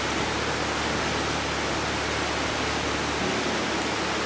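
Steady rushing of water from small falls spilling over rock into a pool.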